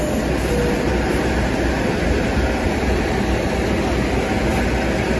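New York City Subway R62A train heard up close, a steady low rumble and hum with no distinct wheel clatter.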